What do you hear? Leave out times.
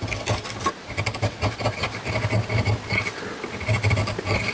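Hand carving gouge paring wood: a run of short, irregular scraping cuts and clicks as it carves a groove in a wooden block.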